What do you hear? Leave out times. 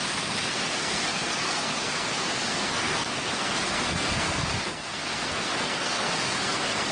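Heavy hurricane rain pouring onto dense tree foliage in gusting wind: a steady, dense hiss.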